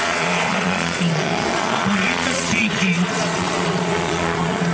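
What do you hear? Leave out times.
Engines of small CG-class racing motorcycles, several at once, revving up and down as the riders work the throttle through the corners, the pitch rising and falling again and again.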